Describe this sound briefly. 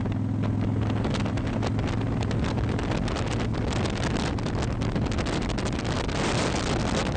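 Motorcycle engine running at a steady cruising speed under heavy wind noise on the microphone.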